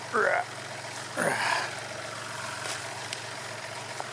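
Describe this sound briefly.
Kubota tractor's diesel engine idling steadily.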